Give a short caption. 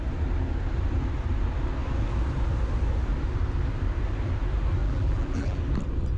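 Wind rumble on the microphone of a handlebar-mounted camera on a moving bicycle, with road traffic going past alongside.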